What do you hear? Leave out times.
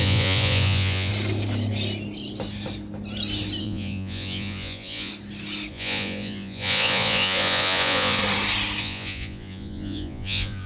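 Power drill boring holes through the sheet-metal front guard of a Ford Courier ute for snorkel mounting holes: three short bursts of drilling.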